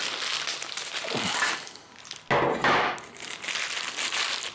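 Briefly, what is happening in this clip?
Plastic bags crinkling as they are handled and cut open with scissors, stiff metal parts slid out of them. Several sharp knocks break in.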